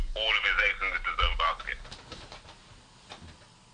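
A man's voice coming over a telephone line, thin and tinny, for about the first two seconds, after which the line goes quiet.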